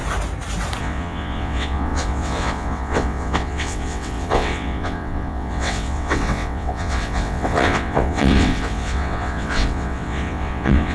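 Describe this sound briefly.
Plastic clips of a VW Tiguan Mk2 rear wheel-arch trim being squeezed and popped out of their rubber grommets as the trim is pulled away from the body: a handful of sharp clicks and knocks.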